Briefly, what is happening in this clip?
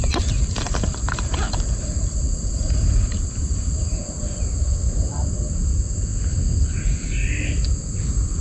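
Steady insect chorus of two high, continuous tones over a low rumble.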